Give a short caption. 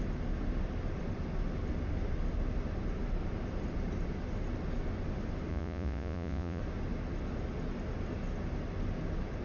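Scania DC9 230 hp five-cylinder diesel engine of a Scania K230IB coach running on the move, a steady deep rumble that swells and eases a few times.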